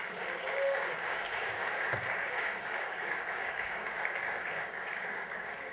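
Audience applauding, a steady round of clapping that tapers off slightly near the end.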